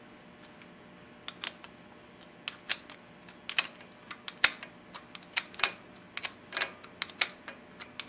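Irregular small metal clicks and taps as a bicycle front reflector bracket is handled and fastened onto the handlebar stem. The clicks start about a second in and come faster later.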